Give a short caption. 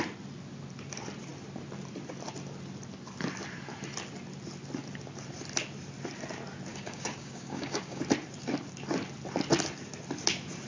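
Dogs gnawing and mouthing at a bone.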